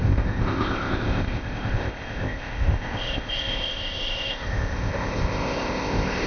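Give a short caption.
Hero Xtreme 160R's single-cylinder engine running hard on a race lap, under heavy wind rush over the camera microphone.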